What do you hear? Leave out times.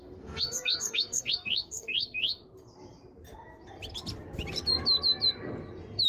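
Great tit singing and calling: several bursts of quick, sharp, repeated notes.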